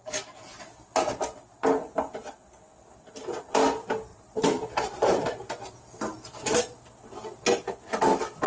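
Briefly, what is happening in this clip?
Stainless-steel sheet-metal casing of a Rancilio Silvia espresso machine being handled and slid down over its frame.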